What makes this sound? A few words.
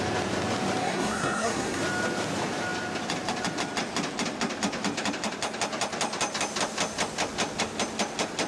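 hydraulic hammer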